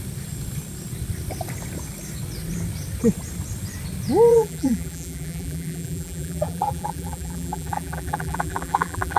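A frog calling: a short falling note, then a louder rising-and-falling one, with faint bird chirps above. From about six and a half seconds in comes a rapid run of small clicks as a spinning fishing reel is cranked, winding in a small fish.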